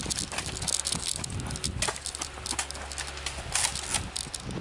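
Footsteps running on a dirt trail, heard from the runner carrying the camera, an uneven run of thuds with the camera jostling and wind rumbling on the microphone.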